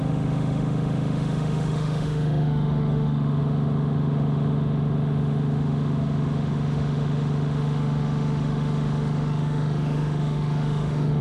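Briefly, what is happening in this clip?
Engine of a narrow motorized river boat running steadily at cruising speed, its hum holding one even pitch.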